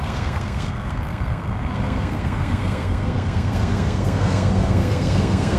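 Steady low rumble of wind on the microphone with a distant engine droning under it, growing a little louder over the last few seconds.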